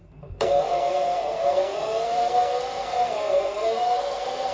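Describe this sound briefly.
Electric drill motor whining as a twist bit drills into painted sheet metal.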